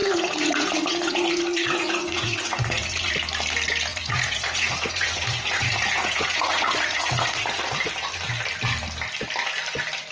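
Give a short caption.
Samosas and rolls deep-frying in hot oil in a wok.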